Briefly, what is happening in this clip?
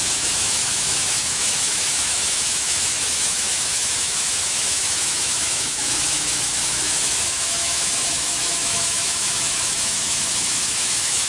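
Heavy rain, a steady even hiss of the downpour on the street and roofs, with water pouring off a roof edge onto the pavement.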